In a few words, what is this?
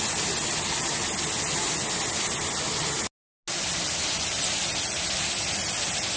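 waterfall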